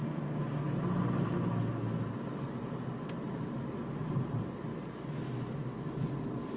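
Car cabin noise while driving along at road speed: a steady low engine and tyre rumble with a faint steady whine, and one light tick about three seconds in.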